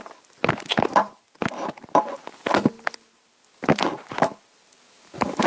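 A run of short knocks and rustles, about one a second with silent gaps between, as paper and the phone are handled on a wooden table.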